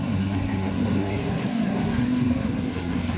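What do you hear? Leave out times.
Vintage and classic cars driving slowly past one after another, their engines running at low speed.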